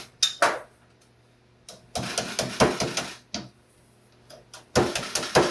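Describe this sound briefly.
Hammer making light, quick taps on the edge of a sheet of metal, bending it down over a table edge to fold a seam.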